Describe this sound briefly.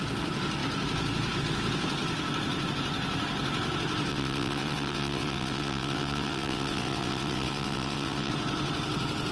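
JCB 3DX backhoe loader's diesel engine running steadily as the backhoe digs.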